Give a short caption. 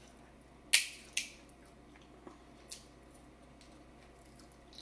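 Someone eating seafood boil: scattered small wet mouth clicks and smacks while chewing.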